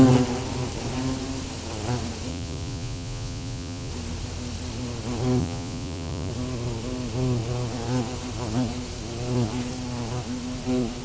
Jasonys, Lithuania, europeam hornets
the nest of european hornets in a tree. recorded with sennheiser ambeo headset for I had no proper mics with me...
4 September, 18:30